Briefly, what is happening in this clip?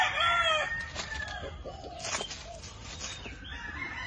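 Roosters crowing, about five long crows, some overlapping.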